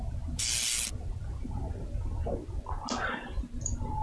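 A short hissing puff on the close microphone about half a second in, like breath, then a few faint clicks near the end over a low steady hum.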